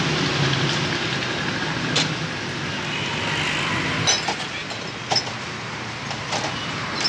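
Steady street and traffic noise with a low hum, with a few sharp clinks of glass soda bottles knocked against each other in their crates, about six scattered through.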